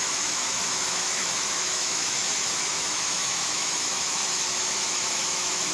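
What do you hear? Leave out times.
A vial external washing machine and its conveyor line running: a steady, loud, high hiss with a faint low hum beneath it.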